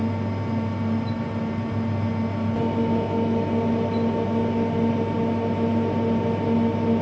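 Brother HS300 wire EDM machine running with a steady electric hum and whine. About two and a half seconds in, a higher pulsing tone comes in as the Y axis drives the wire toward the fixture to touch off its edge.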